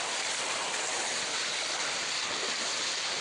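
Muddy flash-flood water rushing over a road surface: a steady, even hiss of fast-flowing water.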